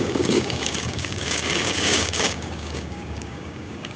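Clear plastic packaging bag crinkling and rustling as a baitcasting reel is pulled out of it, loudest a little past two seconds in, then dying down to quiet handling.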